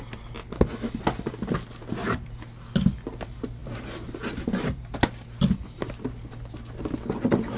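Sealed, shrink-wrapped 2019 Panini Origins football hobby boxes being picked up and set down on a stack: irregular light knocks and scrapes of cardboard on cardboard, with the plastic wrap rubbing.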